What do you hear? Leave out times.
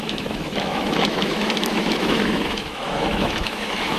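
Orbea Laufey hardtail mountain bike descending a dry dirt trail at speed: wind buffeting the microphone and tyres rumbling over the ground, with frequent clicks and rattles from the bike as it hits bumps.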